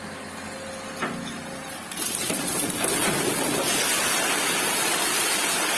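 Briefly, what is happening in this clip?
Komatsu hydraulic excavator's diesel engine running steadily while loading a dump truck.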